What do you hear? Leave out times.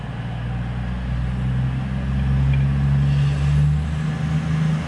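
Class 222 Meridian diesel-electric multiple unit pulling away under power.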